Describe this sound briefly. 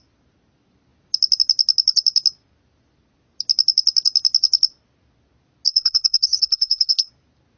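Male Loxoblemmus doenitzi (모대가리귀뚜라미) cricket singing, recorded at 29 °C.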